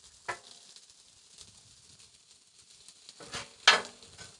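Pork sausage patties and onions sizzling faintly on a Blackstone steel griddle. A metal spatula scrapes and clinks on the griddle top about half a second in, then again, louder, a little before the end.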